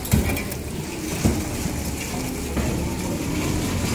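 Metal utensils clinking a few times over a steady hiss.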